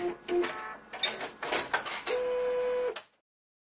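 Printer mechanism working: a run of clicks and short motor whines, then a steady whine held for about a second before everything cuts off suddenly a little after three seconds in.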